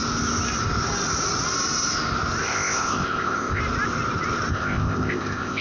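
Outdoor ambience with birds: short chirps over a steady high-pitched hum that swells and fades in stretches of about a second, with wind rumble on the microphone.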